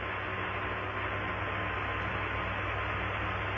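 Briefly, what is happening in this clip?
Steady hiss and hum of an open Apollo 11 air-to-ground radio channel.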